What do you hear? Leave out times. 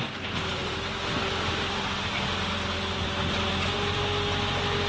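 Diesel engines of a transit mixer truck and a truck-mounted concrete pump running steadily under load, with wet concrete sliding down the mixer's chute into the pump hopper; the engine note shifts slightly a couple of times.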